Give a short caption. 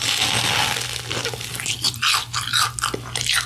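Close-miked biting and chewing of a fried cheese ball, its crisp crust crunching between the teeth.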